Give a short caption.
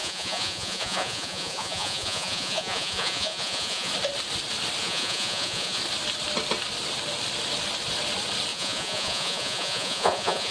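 Chicken, green beans and garrofó beans sizzling steadily in hot oil in a frying pan, as tomato is spooned in and stirred, with a few faint short scrapes of the utensil.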